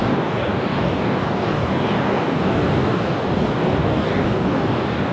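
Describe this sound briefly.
Rough winter surf of the Sea of Japan breaking and washing over a rocky shore.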